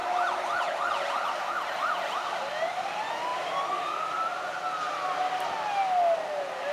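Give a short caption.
Emergency vehicle siren.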